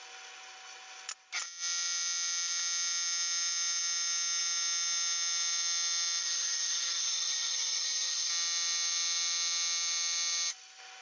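A pneumatic brad nailer fires with a sharp snap, and two more clicks follow about a second and a half later. Then a steady, high-pitched electric whine runs for about nine seconds and cuts off suddenly.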